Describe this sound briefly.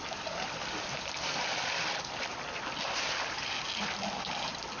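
A herd of African bush elephants drinking at a waterhole: water splashing and dribbling in irregular bursts as trunks draw up water and spill it back, with a few louder splashes along the way.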